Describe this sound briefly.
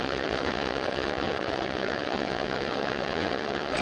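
Shallow mountain stream running steadily over rocks.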